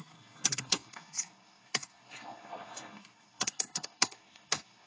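Computer keyboard keys clicking in short, irregular runs of keystrokes as a command is typed.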